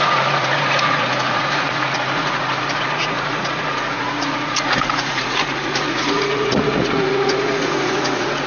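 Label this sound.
truck engine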